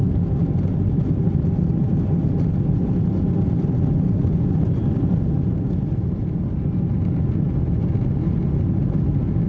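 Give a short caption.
Cabin noise of a Boeing 777-200's twin jet engines at takeoff thrust as the airliner lifts off and climbs out. It is a loud, steady rush with a faint steady whine above it.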